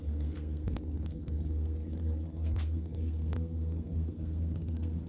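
Steady low rumble inside the cabin of a Boeing 787 airliner on the ground, engines running as it rolls slowly, with a couple of light clicks.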